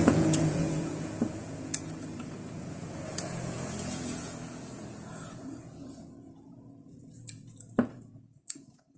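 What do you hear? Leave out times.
A motor vehicle passing by.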